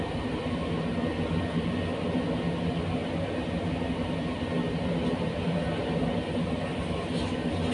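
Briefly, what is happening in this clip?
Cremation furnace burner and blower running steadily, a constant low hum and rush of air and flame.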